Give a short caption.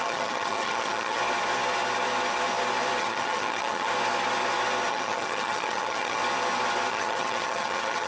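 Steady mechanical hum and whir with several held tones, unchanging throughout.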